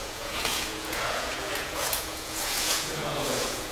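Vinyl wrap being peeled off a car's body panel by hand, giving an irregular, quiet crinkling, with faint voices in the background.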